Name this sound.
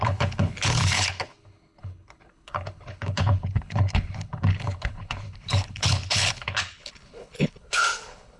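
impact driver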